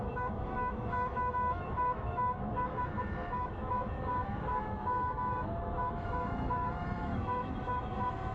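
Car horns honking over a dense din of traffic, one horn tapped out in quick short beeps from about half a second in while other horns hold long steady notes.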